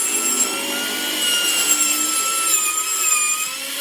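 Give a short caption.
Maktec trim router starting up and cutting a circle through a wooden ring on a pivoting jig. Its high motor whine sags in pitch whenever the bit bites into the wood and recovers as the load eases.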